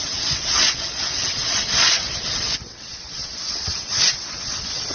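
Rough scraping strokes, four loud irregular ones over a softer hiss.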